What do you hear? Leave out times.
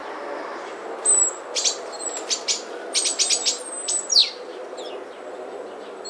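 Great tits calling.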